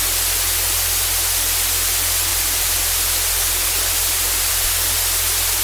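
Loud, steady static-like hiss with a deep hum underneath, unchanging throughout.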